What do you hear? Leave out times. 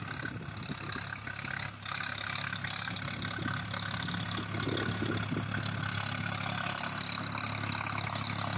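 Swaraj 855 tractor's three-cylinder diesel engine working under load as it drags a laser land leveller across ploughed soil. It is loud as the tractor passes close.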